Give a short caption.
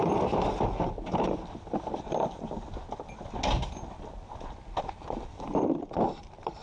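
Footsteps and handling noise: knocks and clatter of a plastic socket-set case and metal sockets being picked through.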